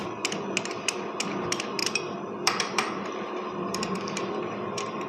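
Hex (Allen) key clicking and rattling in the cover bolts of a Yuken hydraulic vane pump as the bolts are loosened, giving irregular light metallic clicks, about two or three a second, over a faint steady hum.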